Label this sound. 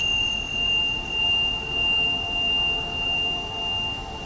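tone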